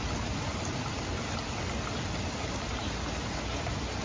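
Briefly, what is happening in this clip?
Heavy thunderstorm rain falling steadily: a dense, even hiss with scattered sharp ticks of drops striking.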